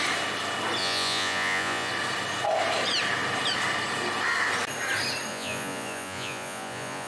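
Outdoor ambience with birds calling: several short, quickly falling chirps and a few louder, lower calls, the loudest a little under three seconds in. A faint steady high whine joins after about five seconds.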